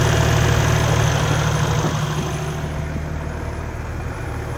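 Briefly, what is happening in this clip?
Kenworth T680 semi-truck's red Cummins diesel engine idling steadily, heard with the hood open.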